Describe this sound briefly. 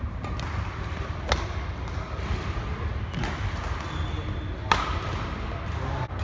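Badminton racket strikes on a shuttlecock during a rally.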